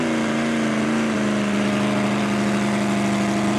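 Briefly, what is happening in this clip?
Lifted Chevy Silverado mud truck's engine running hard through open exhaust stacks on the hood. It revs up at the launch.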